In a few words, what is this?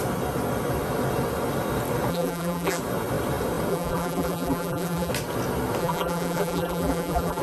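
frying oil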